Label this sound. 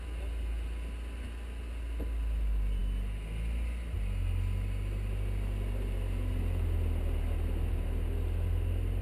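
car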